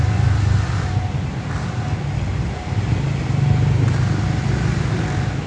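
State Railway of Thailand NKF-class diesel railcar's diesel engine running steadily while the train stands at the platform, a low, even drone.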